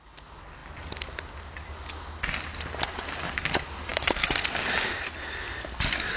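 Outdoor rumbling noise on a phone's microphone with many scattered sharp clicks and knocks, fading in from near silence over the first second.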